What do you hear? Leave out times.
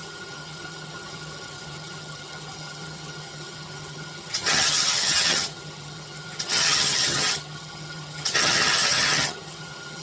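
Wire-feed (MIG) welder tack-welding rebar legs to a steel base plate.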